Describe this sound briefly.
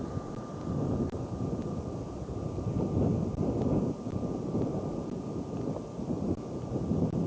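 Wind buffeting the microphone of a camcorder, a low rumble that swells in several gusts.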